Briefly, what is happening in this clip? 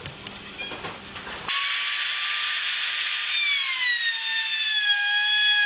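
Power tools cutting wood.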